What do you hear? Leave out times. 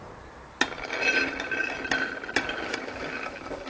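Dried white beans poured from a plate into a slow cooker's pot: a rattling patter of many small hard clicks with a slight ring.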